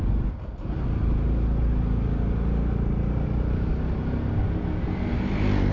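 Motorcycle engine running steadily on the ride uphill, its sound dipping briefly about half a second in.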